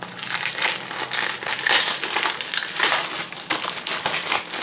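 Plastic wrapping being picked at and peeled off a Blu-ray case by hand, crinkling and crackling irregularly, with one sharper crackle about two seconds in.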